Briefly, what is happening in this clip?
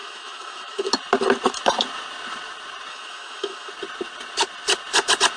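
Clicks and clanks of steel parts and tools being handled on a workbench, in two quick clusters.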